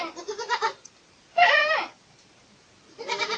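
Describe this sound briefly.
Young Boer goats bleating.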